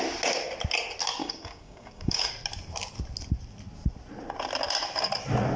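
Hard plastic parts of a weatherproof twin wall socket being handled by hand: a string of short, irregular clicks and knocks as the enclosure and its hinged cover are worked apart and opened.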